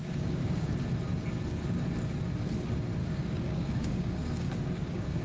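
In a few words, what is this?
aircraft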